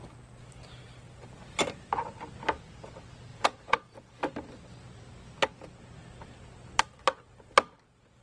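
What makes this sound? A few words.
engine reassembly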